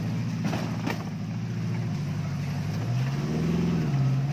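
Offroad 4x4's engine working in low gear as the vehicle crawls through a muddy, rocky stream bed, revving up about three seconds in. A few sharp knocks in the first second.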